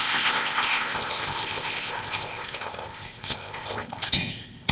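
Hot water poured from a stainless-steel pot into a stainless bowl in the sink, a loud splashing gush that tapers off over about three seconds. Near the end, a sharp metal clink with a short ring, then a smaller knock.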